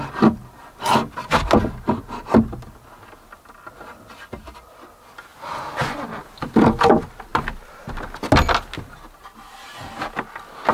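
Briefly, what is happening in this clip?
Wooden boards being handled and fitted: repeated knocks, clatter and scraping of board on board as a plank is set down on the wooden floor and pushed into place against the wall, in three bouts.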